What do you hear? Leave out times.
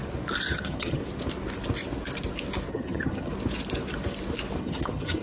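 Pot of beef-bone pho broth simmering: faint, continuous small pops and crackles of bubbles breaking at the surface.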